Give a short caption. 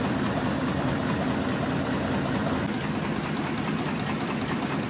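Goss Community web offset newspaper press running at production speed: a loud, steady mechanical din of rollers and printing units, a low hum under a fast, even clatter.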